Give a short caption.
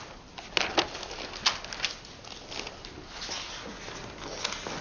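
Thin Bible pages being leafed through by hand.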